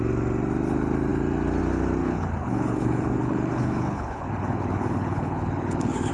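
Triumph Scrambler 900's parallel-twin engine accelerating through the gears, revs climbing and dropping at two upshifts about two and four seconds in, then pulling steadily, with wind noise over it.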